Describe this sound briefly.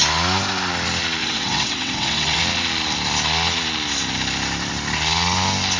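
Backpack petrol brush cutter cutting through tall grass.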